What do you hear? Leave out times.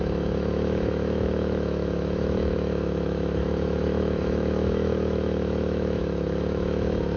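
PowerSmart 1500 inverter generator's small engine running steadily, its pitch wavering slightly now and then, while the carburetor idle screw is adjusted to cure an unsettled idle.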